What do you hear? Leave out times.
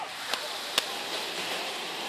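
Aerial fireworks bursting: about five sharp bangs at uneven intervals, over steady crowd chatter.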